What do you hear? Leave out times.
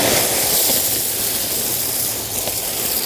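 White gravel poured from a bag into a hole around buried irrigation valves.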